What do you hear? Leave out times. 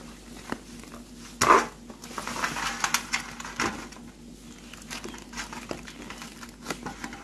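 Large green leaves rustling and crinkling as they are folded by hand into a square wrap around sticky rice, with scattered light taps on a metal tray.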